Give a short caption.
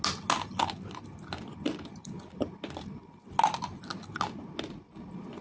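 Slate pencil being bitten and chewed: a run of sharp, dry crunches at an irregular pace.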